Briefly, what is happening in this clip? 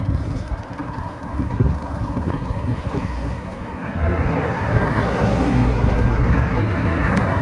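Street traffic on a city road.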